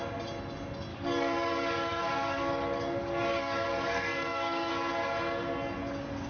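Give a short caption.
Approaching freight train led by EMD SD38-2 diesel locomotives, their non-turbocharged 16-cylinder engines humming and growing louder.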